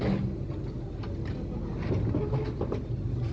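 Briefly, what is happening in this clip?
Small tourist mine train's open carts rolling slowly on rails: a steady low rumble with scattered metallic clanks and clicks.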